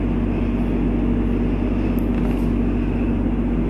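A steady low machine hum, the room's background noise, with a couple of faint soft clicks a little past the middle as the rubber mudflap is handled.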